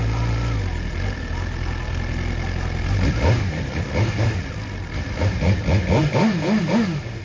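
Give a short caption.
Motorcycle engine running in slow traffic, revved up and down several times, with the pitch rising and falling in a few sweeps.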